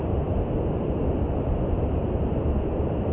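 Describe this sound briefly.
Brown noise: a steady, even rumbling hiss weighted toward the low end, with no changes.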